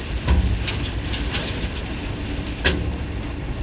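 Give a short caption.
Steady low rumble of a diesel freight locomotive under way, heard from on board, mixed with wind buffeting the microphone in rain.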